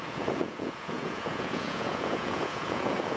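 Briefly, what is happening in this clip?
Wind buffeting the microphone in gusts over a running vehicle engine, likely the truck's International DT466 diesel powering the Altec bucket boom's hydraulics as the boom moves.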